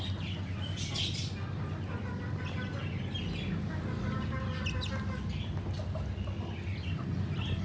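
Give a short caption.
A flock of sixteen-day-old broiler chicks peeping, many short high chirps overlapping irregularly, over a steady low hum.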